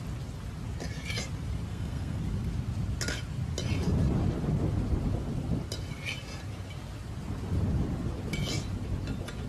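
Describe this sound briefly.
Steady rain with a low rumble runs throughout.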